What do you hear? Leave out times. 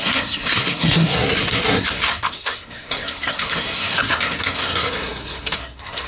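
A flock of young chickens clucking and squawking as they rush out of the just-opened coop, amid a clutter of scuffling clicks.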